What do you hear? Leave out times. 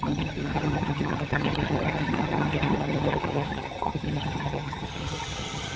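Scuba regulator breathing underwater: a hissing inhale.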